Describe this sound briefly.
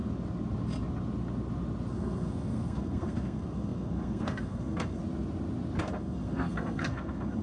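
JCB backhoe loader's diesel engine running steadily under working load, with scattered sharp knocks and clatters as the bucket digs into the stony hillside.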